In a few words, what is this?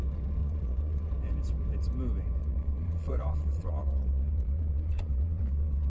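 car engine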